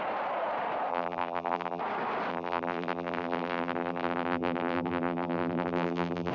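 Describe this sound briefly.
Jet aircraft flying past.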